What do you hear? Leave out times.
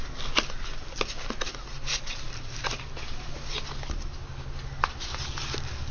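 Close hand work with leaves and dough: a small knife cuts and scrapes along a thin leaf stem, vayana leaves rustle and crinkle as they are handled and rolled, and sticky dough is pressed by hand, with many small clicks and scrapes.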